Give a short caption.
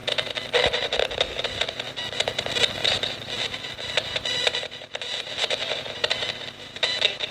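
Nanocom Coffin Edition spirit box scanning through radio stations.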